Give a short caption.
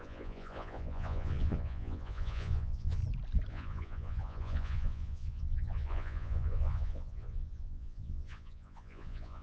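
Canoe paddle strokes dipping and pulling through the water.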